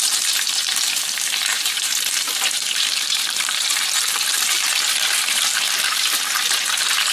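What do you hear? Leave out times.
Bacon frying in a shallow pool of its own rendered grease on an electric griddle plate: a steady sizzle with many small crackles and pops all through.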